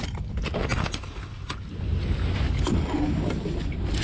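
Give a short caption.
Knocks, taps and rustles of a fish and a tape measure being handled on a plastic kayak.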